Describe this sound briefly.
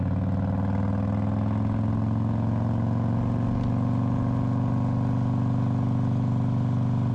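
2001 Harley-Davidson Road King's Twin Cam 88 V-twin engine under way. It revs up through the gears.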